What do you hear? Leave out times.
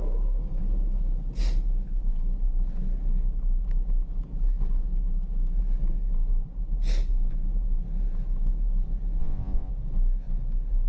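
Steady low rumble of wind buffeting a handlebar-mounted GoPro HERO11 Black's microphone, with wind noise reduction off, while riding a bicycle.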